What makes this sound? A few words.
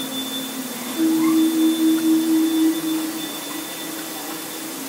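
dog breathing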